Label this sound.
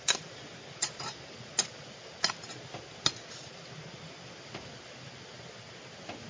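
hoe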